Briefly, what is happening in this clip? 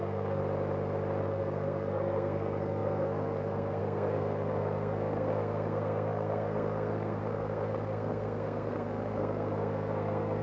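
BMW GS motorcycle engine running at a steady road cruise, heard from on the bike with road and wind noise.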